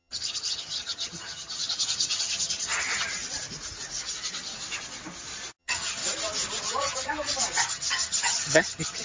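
Rapid back-and-forth rasping strokes of an abrasive rubbed by hand over the steel of a scrap-metal sculpture's base.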